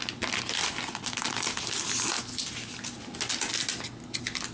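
Crinkling and crackling of a MealSpec heater bag's packaging being opened and handled, a rapid run of crackles that thins out near the end.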